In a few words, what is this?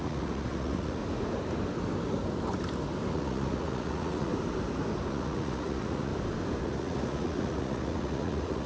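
stream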